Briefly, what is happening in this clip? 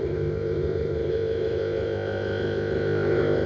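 Yamaha R15's single-cylinder engine with an Akrapovic exhaust, running under way.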